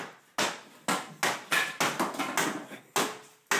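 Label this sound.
impacts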